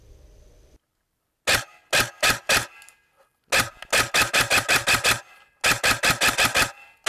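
Airsoft rifle firing: a few single shots, then two rapid strings of about seven or eight shots a second and a short pair near the end. Each shot is a sharp crack, with no background sound between them.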